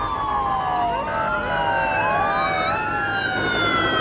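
Several police car sirens wailing at once, their pitches sliding down and up over one another, over a steady low engine rumble.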